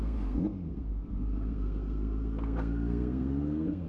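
Kawasaki Z900's inline-four engine with a Racefit aftermarket exhaust, pulling with its pitch climbing slowly as the bike accelerates, then revved up and down in quick throttle blips near the end.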